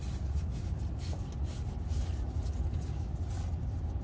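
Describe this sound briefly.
Nitrile-gloved hands turning a new spin-on oil filter onto its mount, with soft rubbing and scattered light scrapes and clicks, over a steady low rumble.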